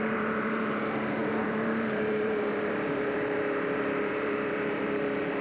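Diesel engine of a pulling tractor running flat out under heavy load as it drags a weight-transfer sled, a steady, unbroken drone.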